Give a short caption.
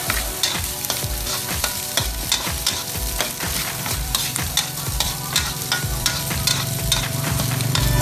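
Metal spatula stirring and scraping food around a metal wok as it fries, with frequent sharp taps and scrapes against the pan over a steady sizzle.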